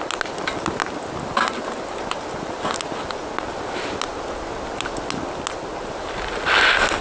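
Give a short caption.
Twig fire crackling inside a small wood-burning camp stove: sharp, irregular pops and snaps over a quiet background.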